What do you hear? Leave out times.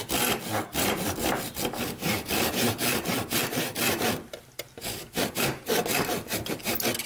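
Japanese pull saw cutting a small wooden block by hand, in quick runs of rasping strokes broken by short pauses.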